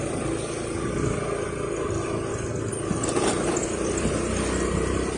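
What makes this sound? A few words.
scooter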